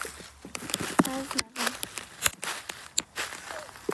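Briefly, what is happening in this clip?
Footsteps walking through dry leaves and twigs on a forest floor, with irregular crunches and sharp snaps. A few brief vocal sounds from a person come in between.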